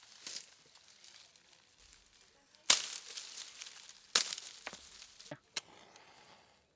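Dry palm fronds crackling and snapping as they are handled and broken by hand: a run of sharp crackles, the loudest about two and a half and four seconds in, dying away near the end.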